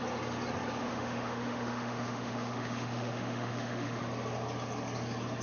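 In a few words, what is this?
room hum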